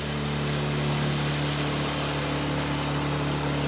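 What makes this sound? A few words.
outboard motor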